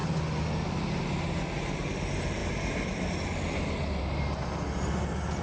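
Heavy diesel machinery running steadily with a deep, even rumble: the heavy-haulage truck and the Liebherr 974 crawler excavator carried on its low-loader trailer.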